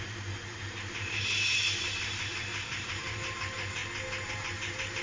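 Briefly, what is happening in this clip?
Beko 7 kg washing machine running on its Daily Quick wash programme: a steady low hum.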